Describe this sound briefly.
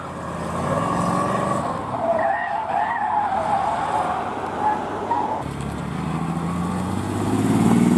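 Classic cars driven hard through tight turns, engines revving and tyres squealing, one car after another.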